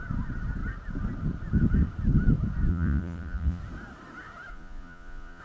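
A large flock of snow geese calling all at once: a constant chatter of many overlapping high, yelping honks. A low rumbling noise runs underneath, loudest about one and a half to two and a half seconds in.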